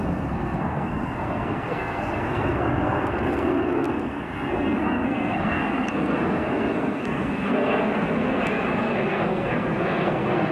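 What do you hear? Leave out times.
Twin-engine jet airliner climbing out overhead after takeoff, its engines making a steady loud roar. A high whine in the engine noise slowly falls in pitch as the jet passes and moves away.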